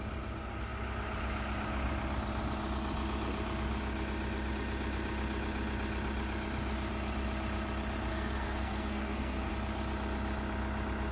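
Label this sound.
truck engine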